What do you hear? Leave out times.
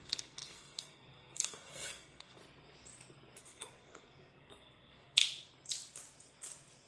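Close-up eating sounds: chewing and mouth clicks with fingers working rice and curry on a plate, as irregular short clicks and crunches.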